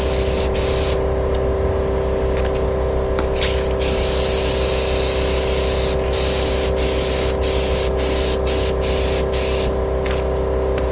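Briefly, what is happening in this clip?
Gravity-feed HVLP spray gun spraying acrylic enamel onto steel wheels: the trigger is pulled in many short hissing bursts of air and paint, with a few longer passes, over a steady hum.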